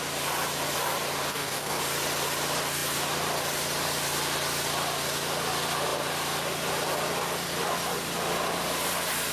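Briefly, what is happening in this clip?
Gas pressure washer's fan-tip spray hissing loudly as it blasts against wooden fence boards, over the steady running of its small gasoline engine.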